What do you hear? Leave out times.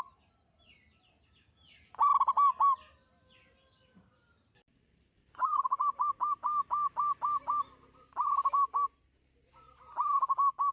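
Zebra dove (perkutut) singing.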